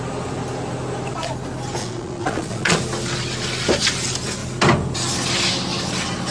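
A few sharp knocks and scrapes of a round metal baking tray and an oven peel against the floor of a wood-fired oven, the loudest just past the middle, over a steady low hum.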